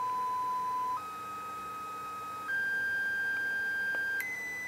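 Steady sine test tone from an audio analyzer's frequency sweep, stepping up in pitch every second and a half or so, from about 1 kHz to about 2 kHz, with faint overtones. It is a THD+N sweep of a class D amplifier driven at 8 watts.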